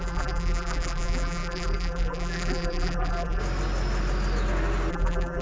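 Excavator's diesel engine running steadily with a low hum while it powers a hydraulic auger drive. A fast, even, high-pitched pulsing chirp runs over it and grows fainter about two-thirds of the way in.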